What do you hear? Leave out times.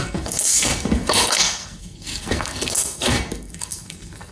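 Hands kneading and pressing a large lump of slime, giving rapid squelching and clicking sounds.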